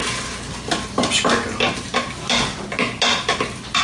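Wooden spoon stirring and scraping the bottom of a stainless steel Instant Pot inner pot, in a string of short irregular scrapes and knocks. Chicken broth has just gone in to deglaze the sautéed onion and garlic, and the sizzle dies away in the first second.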